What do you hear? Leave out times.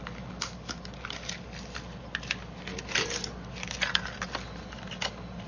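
Plastic blister packaging of a padlock being cut and pulled open with a knife: irregular crackling and scraping of the plastic with scattered sharp clicks.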